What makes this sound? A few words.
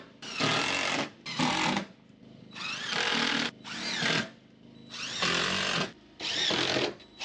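cordless drill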